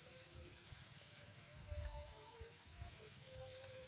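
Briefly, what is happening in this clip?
Insects chirring in a steady, unbroken, high-pitched drone, with occasional low rumbles underneath.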